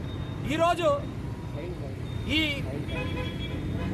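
Road traffic running steadily beside a roadside, with a vehicle horn sounding briefly about three seconds in, and short bits of a voice over it.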